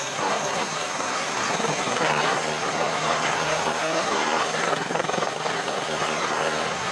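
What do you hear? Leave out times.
Military turbine helicopter running.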